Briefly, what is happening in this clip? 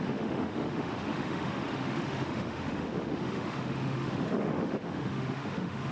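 Steady rush of wind and water: wind buffeting the microphone over the wash of a high-speed catamaran ferry moving through the water.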